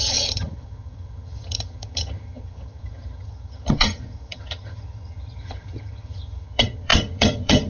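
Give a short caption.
Bolts of the rear drum-brake adjuster being tightened onto a Rover Metro's brake backplate. There are scattered metallic clicks and a brief rustle.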